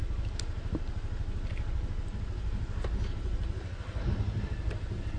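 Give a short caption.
Motor scooter's small engine running with a steady low rumble, with a few light clicks.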